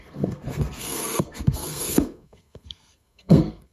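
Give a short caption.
A thick disc book being slid back into a cardboard box-set case, with rubbing and scraping of card on card.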